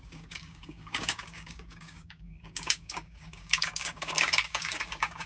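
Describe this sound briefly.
Plastic blister and cardboard packaging of a carded action figure being handled, torn and crinkled open by hand.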